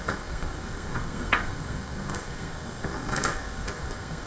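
Small plastic gearbox parts being handled and fitted by hand: scattered light clicks and ticks, with one sharp, louder click near the end.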